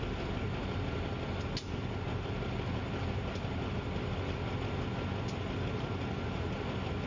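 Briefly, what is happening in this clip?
A GE-A class diesel-electric locomotive of the State Railway of Thailand idling at a standstill, its engine giving a loud, steady hum with an even drone.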